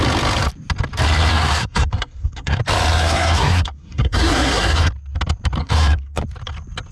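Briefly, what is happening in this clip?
Hand socket ratchet clicking in quick runs, about six of them with short pauses between, as the bolts holding a car-audio amplifier are turned.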